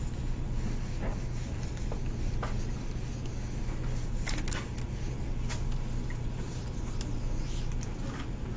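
Whiteboard eraser wiping dry-erase marker off a whiteboard: a series of short, scattered scuffs and taps.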